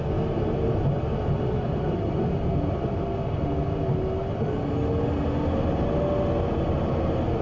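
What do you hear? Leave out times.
Inside a 2016 Gillig BRT bus cruising at freeway speed: its Cummins Westport natural-gas engine and Allison B400R automatic transmission run under steady load over constant road and tyre noise, with a whine that drifts a little in pitch.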